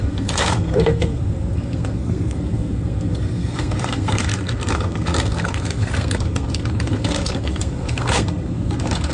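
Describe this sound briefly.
Clear plastic bags crinkling and small hard parts clicking as skateboard trucks and their bushings are unwrapped by hand: scattered clicks and rustles over a steady low hum.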